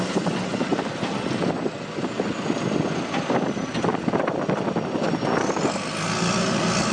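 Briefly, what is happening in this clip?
Tractor engine running steadily while the tractor drives along, heard from the operator's seat.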